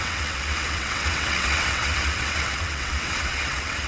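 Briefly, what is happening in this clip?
A vehicle cruising at highway speed, heard from a camera mounted on its hood: a steady deep rumble of engine and tyres under a constant rush of wind on the microphone.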